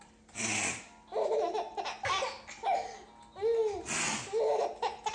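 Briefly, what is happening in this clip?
Baby laughing in repeated short bouts, with a few sharp breathy sounds in between.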